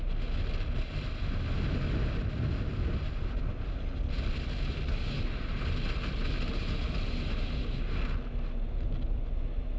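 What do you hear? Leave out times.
Steady low drone of a car ferry's engines heard from the open deck, with wind rumbling on the microphone.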